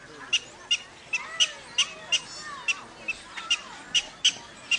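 Prairie dog giving a rapid string of short, sharp chirps, about two or three a second. These are alarm calls, which the owner puts down to the prairie dog knowing that he owns a dog.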